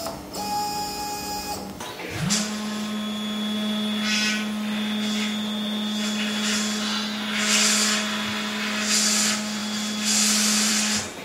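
SmartBench CNC router's stepper motors driving its axes during the homing routine. A steady single-pitched whine comes up quickly about two seconds in, holds for about nine seconds, then stops near the end, followed by a brief second whine.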